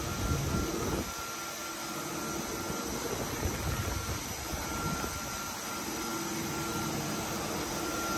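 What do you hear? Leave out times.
Steady running noise of an HDPE plastic profile extrusion line.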